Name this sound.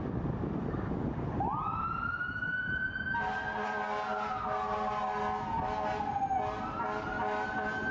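fire truck siren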